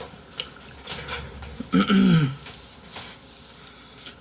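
A man's short vocal sound about two seconds in, falling in pitch, amid faint clicks and rustles.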